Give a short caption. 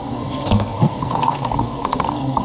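Giant honey bees buzzing around an opened wild nest, a steady low hum throughout. A plastic bucket is handled against the comb.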